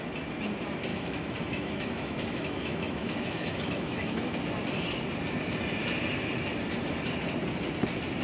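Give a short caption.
New York City subway train passing on the adjacent elevated track, with a steady rumble and clatter of steel wheels on rail.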